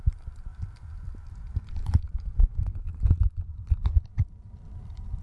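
Muffled underwater sound picked up through a camera's waterproof housing: a steady low rumble of moving water with a faint hum, and a cluster of sharp clicks and knocks from about one and a half to four and a half seconds in, typical of the housing being handled or bumped.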